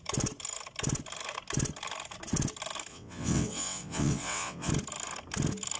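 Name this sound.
hand tool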